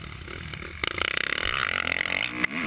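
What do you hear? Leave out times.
Kawasaki KX450F motocross bike's single-cylinder four-stroke engine under hard riding, revving up and dropping off again and again as the rider accelerates and shuts off through the track.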